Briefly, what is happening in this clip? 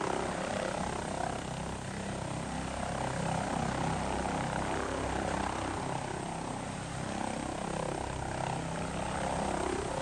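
Airbus H145 air ambulance helicopter hovering and descending low.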